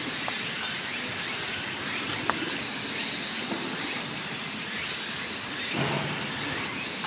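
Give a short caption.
Steady outdoor background noise with a few faint clicks.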